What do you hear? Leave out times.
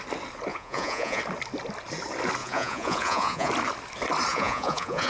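A dog swimming in a garden pool: water splashing and sloshing irregularly as it paddles.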